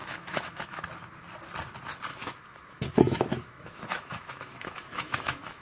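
Clear plastic zip envelopes rustling and clicking as they are handled and pulled out of a cash-envelope wallet, with a louder rustle a little past halfway through.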